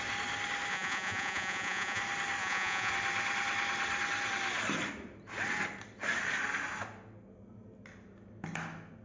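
12 V Smartbuy cordless drill running steadily as an 8 mm wood auger bit bores through a wooden plank. The motor stops about four and a half seconds in and runs again in a short burst a second later. A single click comes near the end.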